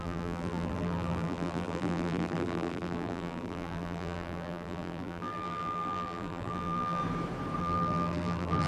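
Road traffic noise with a heavy vehicle running, and a thin high beeping tone that keeps breaking off and coming back over the second half; a broader hiss swells near the end.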